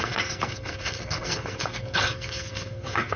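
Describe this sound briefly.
Small, irregular metallic clicks and clinks of a metal seat hinge bracket and its bolts being handled and set in place by hand, over a faint steady hum.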